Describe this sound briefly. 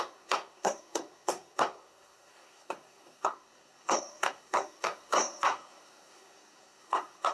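A mallet tapping on the aluminium clutch cover of a Honda VTX1800 engine.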